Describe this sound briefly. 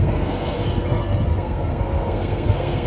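Interior ride noise of an empty RTS transit bus in motion: a steady low rumble and drone.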